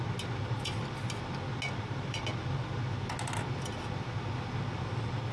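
Metal spoon clinking against a stainless steel camp mug as coffee is stirred: scattered light clinks, with a quick run of several about three seconds in. A steady low hum runs underneath.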